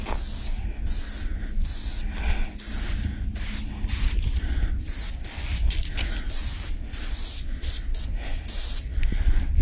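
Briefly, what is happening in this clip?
Aerosol spray paint can hissing in many short bursts, with brief gaps between strokes, as lines are sprayed onto a wall. A steady low rumble runs underneath.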